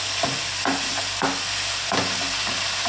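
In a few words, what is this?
frying pan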